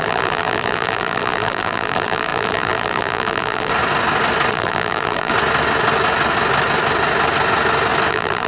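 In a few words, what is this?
tractor engine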